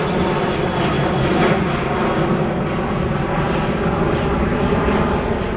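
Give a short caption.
Airliner's jet engines passing by the runway, with a mix of rushing noise and whining tones.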